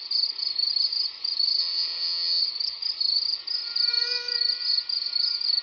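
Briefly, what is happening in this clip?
Crickets chirping steadily at a high pitch.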